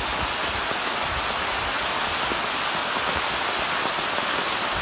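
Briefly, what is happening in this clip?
Steady rush of water, rain and runoff in a muddy rivulet.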